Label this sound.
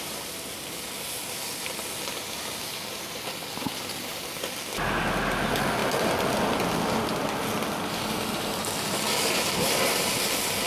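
sizzling meat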